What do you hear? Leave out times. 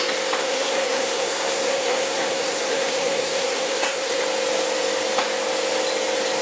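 Compressed-air spray gun hissing steadily as it sprays a coat of finish, with a steady hum underneath that shifts slightly in pitch a couple of times.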